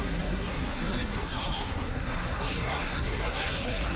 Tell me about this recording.
street atmosphere at akihabara district at noon daytime, international city scapes - social ambiences and topographic field recordings